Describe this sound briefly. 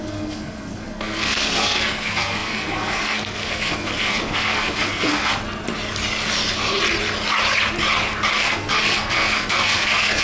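Wooden spoon beating thick cake batter of creamed butter, sugar and beaten egg in a plastic mixing bowl: fast, steady scraping and squelching strokes.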